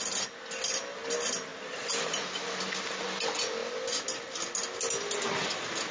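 Hand tools clinking against a welded steel frame while a motor mount is worked on: irregular sharp metallic clicks and taps.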